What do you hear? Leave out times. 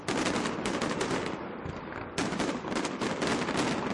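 Aerial fireworks bursting overhead in quick succession: a dense, loud run of bangs and crackles with hardly a pause.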